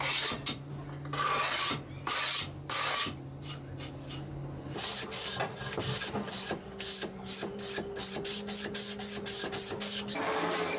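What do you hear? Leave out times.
Steel card scraper scraping dark stain off the rounded edge of a wooden table panel, in hand strokes.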